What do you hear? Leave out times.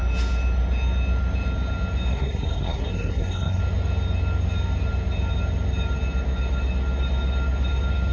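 A VIA Rail EMD F40PH-2 diesel locomotive pulling its train out of a station under power, with a deep engine rumble and a faint high whine that rises slowly.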